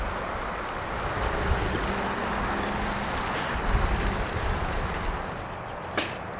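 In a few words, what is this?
frying pan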